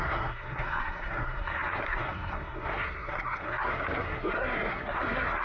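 Water sloshing and splashing steadily, as if being waded through or stirred by hand.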